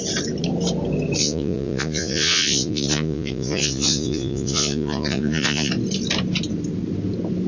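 Dry powdered cement, fire brick and red clay brick poured off sheets of paper into a plastic cup: paper rustling, a pouring hiss about two seconds in, then a wooden stick scraping through the dry mix in the cup near the end. A steady low rumble runs underneath.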